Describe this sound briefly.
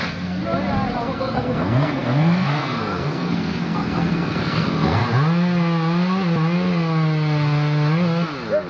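Chainsaw cutting felled trees, its engine revving up and dropping back over and over, with stretches held at a steady high pitch.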